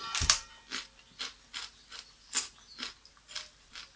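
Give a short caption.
A person chewing crunchy raw vegetables.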